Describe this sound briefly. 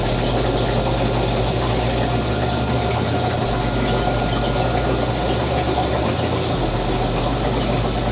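Gryphon diamond wet band saw running with water in its tray: a steady whirr with watery splashing while the blade is tested to see if it runs true.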